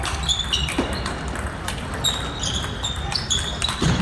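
Table tennis rally: the ping-pong ball clicking off paddles and table, with a louder knock about four seconds in, and sneakers squeaking in short chirps on the hardwood floor.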